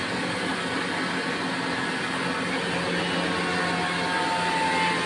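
Pressure washer running steadily, its high-pressure jet spraying water onto the road surface along the curb, over the constant hum of its pump motor.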